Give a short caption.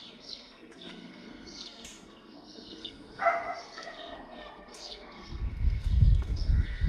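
Small birds chirping repeatedly.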